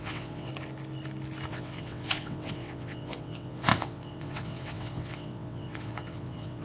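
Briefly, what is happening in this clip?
Bubble wrap and clear plastic wrapping crinkling and crackling as they are peeled off a packaged diecast model car by hand, with scattered sharp snaps. A steady low hum sits underneath.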